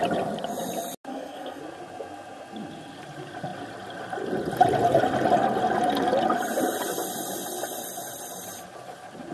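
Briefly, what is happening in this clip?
Scuba breathing through a regulator underwater.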